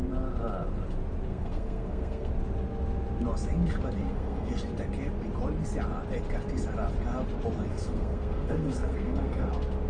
yagur junction - bus ambience
inside a walking bus, bus stop announcing sounds, someone getting out, and beatbox attempts